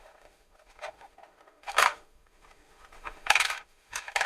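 The plastic fuselage halves of a 1/24-scale Airfix Hellcat kit, held together with masking tape, being pressed and turned over in the hands. The sound is irregular light clicks, rubs and scuffs of hard plastic, with louder scrapes about two and three and a half seconds in and a quick run of them near the end.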